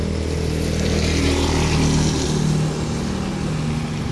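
A motor vehicle's engine passing close by, a steady low running note that swells to its loudest about one and a half seconds in, then eases off.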